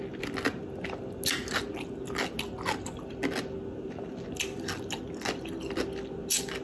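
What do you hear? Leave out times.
Close-miked biting and chewing of a crunchy baby dill pickle: irregular crisp crunches and wet mouth sounds. A faint steady hum runs underneath.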